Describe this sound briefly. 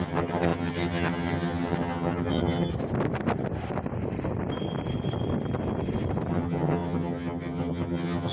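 Steady road-traffic noise with wind on the microphone, broken by about five short, high-pitched horn toots.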